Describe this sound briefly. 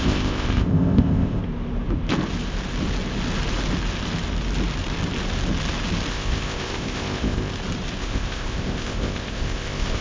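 Heavy thunderstorm rain pelting a moving car's windshield and roof, with wet-road tyre noise, heard from inside the car as a dense, steady hiss.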